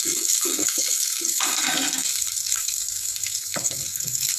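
Shallots, garlic and green chillies sizzling steadily in hot oil in an aluminium wok, with a metal ladle scraping and knocking against the pan now and then as it stirs.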